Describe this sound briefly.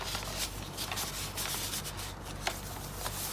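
Paper rustling as a handmade journal's coffee-dyed pages and paper inserts are handled and flipped through, with many small ticks and taps.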